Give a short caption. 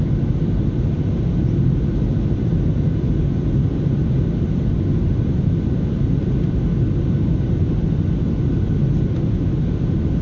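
Cabin noise inside a Boeing 737-700 on final approach: a steady low rumble of the jet engines and airflow, with a faint steady whine above it.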